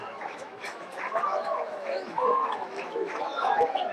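School-theatre audience clapping and cheering, with many voices shouting and whooping over each other.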